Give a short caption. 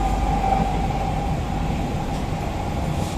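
SMRT C151B metro train heard from inside the carriage as it pulls away.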